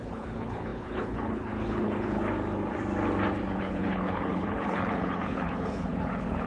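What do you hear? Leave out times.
Single-engine aerobatic propeller plane flying a display overhead.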